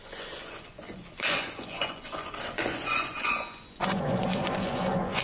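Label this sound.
scroll saw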